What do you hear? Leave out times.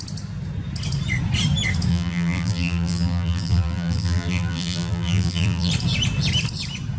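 A squirrel calling: quick runs of shrill, high chirps repeated again and again, with some lower chirping notes between, over a steady low rumble.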